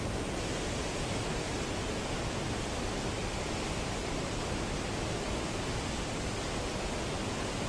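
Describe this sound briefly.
Loud, steady rush of a large waterfall close by.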